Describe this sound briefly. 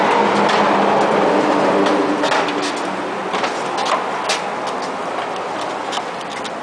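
A tractor's plastic front panel and bonnet being handled and fitted by hand, with scattered sharp clicks and knocks over a rustling hiss.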